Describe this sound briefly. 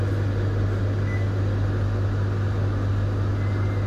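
Kyocera TASKalfa 4053ci colour copier-printer running with a steady low hum.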